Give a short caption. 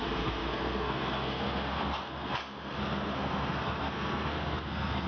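Diesel railcar train running past at close range, its wheels rolling on the rails.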